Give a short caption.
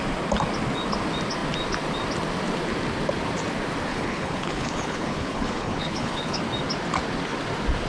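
Outdoor background noise with several short runs of high, evenly spaced chirps and a few scattered sharp knocks.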